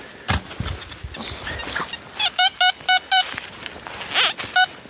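Metal detector giving short, evenly repeated beeps as its coil is swept over a freshly dug hole: four quick tones a little over two seconds in and another run near the end, a repeat target signal from metal in the hole. A dull thud of digging sounds about half a second in.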